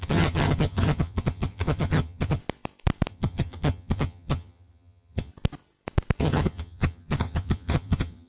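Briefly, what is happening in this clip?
Phone being handled right at its microphone.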